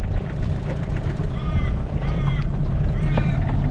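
Small boat outboard motor running steadily at low trolling speed, with faint voices over it.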